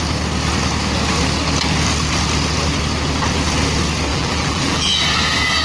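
International Harvester small square baler running under its belt drive while hay is fed in, a steady mechanical clatter and rumble. A single sharp clack comes about two seconds in, and a brighter, scratchy higher sound joins about five seconds in.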